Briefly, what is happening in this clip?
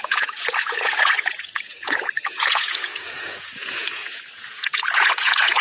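A bare hand scooping and squeezing wet white clay in the shallow water of a spring: irregular sloshing, squelching and dripping.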